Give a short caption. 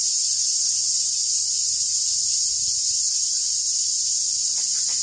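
Steady, high-pitched chorus of forest insects, unbroken throughout.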